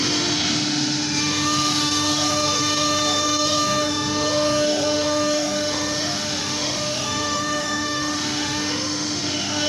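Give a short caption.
Philicam FLDM1224 ATC CNC router at work, its spindle whining at one steady pitch over a constant rush of cutting noise. Higher whining tones start and stop in stretches as the machine moves.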